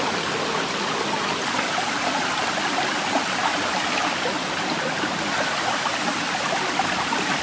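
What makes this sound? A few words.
stream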